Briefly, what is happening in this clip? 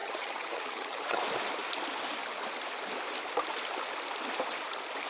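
Shallow river rushing steadily over rocks, with a few brief sharp sounds standing out.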